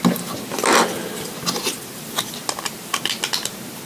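Plastic Lego pieces clicking and tapping as they are handled: one sharper click about a second in, then a run of light clicks.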